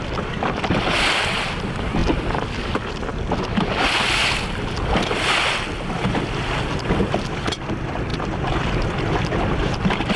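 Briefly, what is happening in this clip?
Wind buffeting the microphone over a steady rush of water on the open lake.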